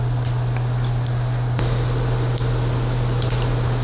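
Computer mouse clicking, about five separate clicks roughly a second apart, over a steady low hum.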